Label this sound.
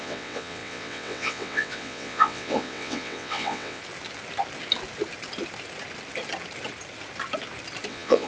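rain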